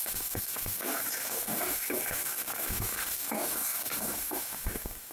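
Peas, onion and capsicum frying in oil in a wok while being stirred with a spatula: a faint sizzle under irregular clicks and knocks of the spatula against the pan. It fades out near the end.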